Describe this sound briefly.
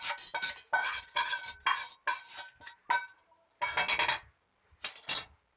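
Roasted chana dal and coconut pieces tipped and scraped from a steel pan into a stainless-steel mixer-grinder jar.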